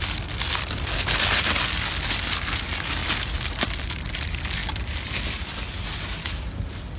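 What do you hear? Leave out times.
A thin plastic bag being handled, crinkling and rustling unevenly for most of the stretch.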